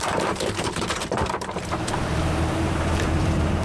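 Quick, irregular crackling knocks for the first two seconds or so. After that, a boat's engine runs with a steady low hum.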